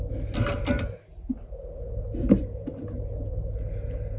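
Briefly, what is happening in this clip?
Hands handling wires and an LED strip on a drone frame.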